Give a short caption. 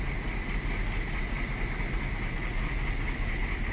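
Steady rumble of idling diesel coach buses queued close together.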